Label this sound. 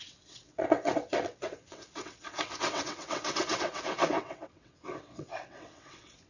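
knife cutting pastry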